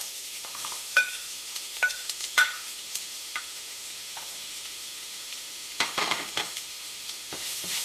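Chopped onion frying and sizzling in hot coconut oil in a nonstick pan, with a wooden spatula knocking and scraping against the pan as it is stirred. The knocks ring briefly, a few near the start and a cluster of knocks and scrapes past the middle.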